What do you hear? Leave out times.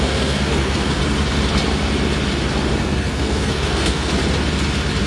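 New Holland Boomer 50 compact diesel tractor running steadily under load while driving a mini round baler through windrowed hay.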